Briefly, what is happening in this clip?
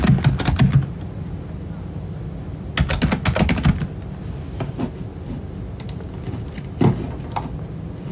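Typing on a computer keyboard in short runs of keystrokes.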